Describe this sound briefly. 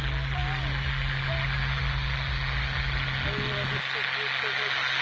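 Piston propeller aircraft engine running with a steady drone.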